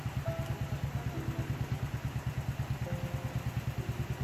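A small engine idling close by, running steadily with an even low throb of about six or seven pulses a second. Faint distant voices are heard over it.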